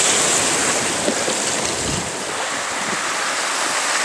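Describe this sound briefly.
Sea waves washing with wind on the microphone, a steady hiss.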